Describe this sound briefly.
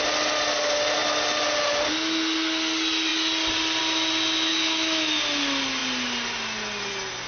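Router on a homemade router lathe running at speed and cutting a turning hardwood blank down round: a steady high whine under loud cutting noise.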